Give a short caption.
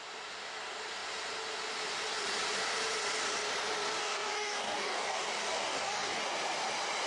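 Freight train of open box wagons passing close by on the rails.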